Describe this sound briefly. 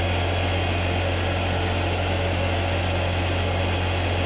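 Truck running at constant speed on a chassis dynamometer, its engine and long multi-section driveshaft turning steadily: an unchanging deep hum with a steady mechanical whir above it.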